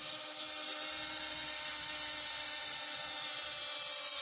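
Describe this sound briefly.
Small quadcopter drone's motors and propellers whining steadily as it hovers. Its pitch rises briefly.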